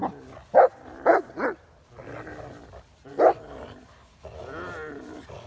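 Bernese mountain dog barking in play during tug-of-war: four short barks in the first second and a half and another about three and a half seconds in, with softer growling between them.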